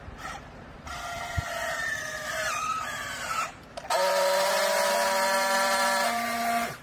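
Battery-powered handheld plastic-strap strapping tool working on a bale strap: its motor whines with a pitch that sags as it tensions the strap, then after a brief pause it gives a louder steady buzz for about three seconds while friction-welding the strap seal, cutting off suddenly near the end.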